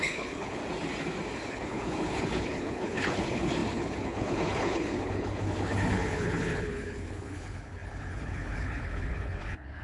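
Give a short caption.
A Caltrain train passing close by, its wheels and cars rumbling and clattering over the rails.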